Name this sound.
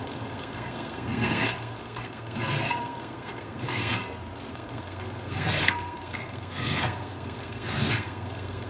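file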